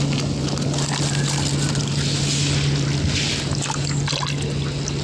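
A splash as something drops into shallow muddy pond water about three and a half seconds in, a few sharp slaps close together, over a steady low hum.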